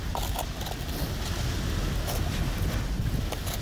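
Steady low rumble of wind on the microphone. A few light clicks and rustles come from a plastic cup, a rock and a plastic bag being handled in a hole dug in sand, several in the first second and a couple more near the end.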